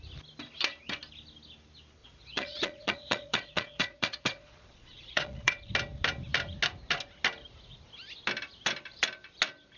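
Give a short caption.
Rubber mallet tapping the rods of a paramotor cage into the outer hoop.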